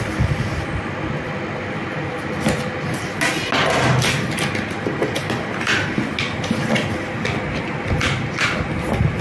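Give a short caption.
Cardboard speaker box being handled and opened by hand: scattered taps, clicks and scrapes of card.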